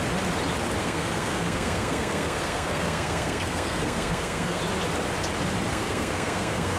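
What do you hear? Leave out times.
Steady downpour of rain, with scattered sharper taps of single drops landing close by.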